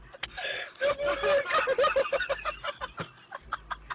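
A voice making short, repeated pitched sounds, loudest from about one to two and a half seconds in, over a run of sharp clicks.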